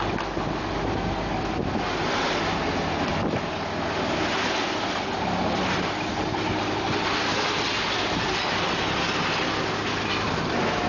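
Forklift engine running as it drives with a loaded pallet, with several brief bursts of hiss over it.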